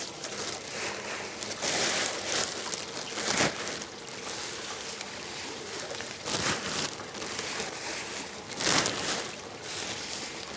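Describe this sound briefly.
Running water trickling and splashing.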